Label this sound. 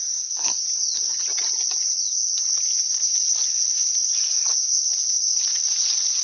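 insects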